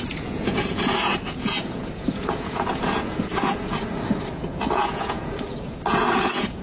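Intermittent scraping and clinking of kitchen utensils against dishes, with a few short louder scrapes, the loudest near the end.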